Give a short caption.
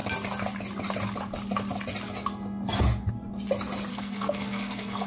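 Wire whisk beating eggs in a glass mixing bowl: fast, uneven clinking and rattling of the wires against the glass, with a louder knock now and then.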